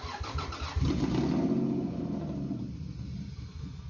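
Toyota 2JZ-GE inline-six cranking on the starter, catching about a second in and running loudly, then sagging as it struggles to keep running. The owner can't tell whether it is getting too much fuel or not enough.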